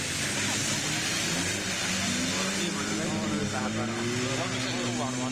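Rally car engines running hard on a dirt track, their pitch rising slowly, over a steady loud rush of noise. Voices talk over them from about halfway.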